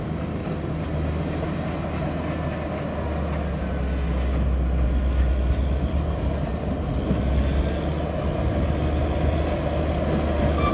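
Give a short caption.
CAT 140M motor grader's diesel engine running as the grader drives along a dirt road. The sound grows louder as the grader comes close.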